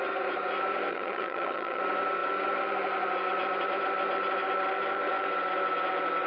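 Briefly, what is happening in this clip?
DJI Phantom quadcopter's electric motors and propellers whining steadily in flight, picked up close by the drone's own camera. A strong high whine sits over several lower tones, wavering slightly in pitch as the drone adjusts.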